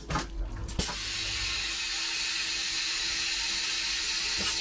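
Water spraying under pressure from a passenger railway car's water fitting: a few clicks, then a loud steady hiss that starts about a second in and cuts off just before the end. The nozzles are dirty and the water comes through poorly.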